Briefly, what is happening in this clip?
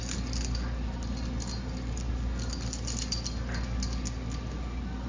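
A beagle gnawing and worrying a plush toy.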